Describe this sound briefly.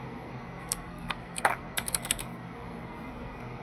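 Keychron K8 Pro mechanical keyboard keys clacking.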